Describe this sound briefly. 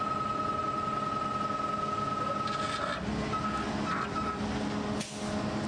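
Hydraulic outrigger motion alarm on an Altec AA755 bucket truck, a rapid high-pitched beeping, sounding over the truck's engine running the hydraulics as the outriggers are lowered.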